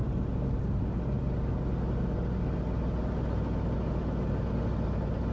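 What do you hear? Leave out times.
Steady drone of a semi-truck's engine and tyres at highway speed, heard inside the cab.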